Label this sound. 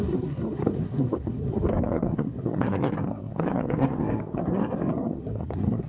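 wind noise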